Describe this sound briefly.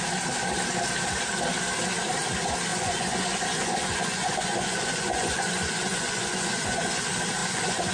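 Bathroom sink tap running, a steady hiss of flowing water with a few faint splashes.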